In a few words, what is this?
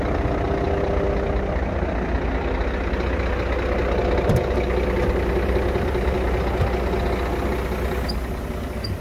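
truck engine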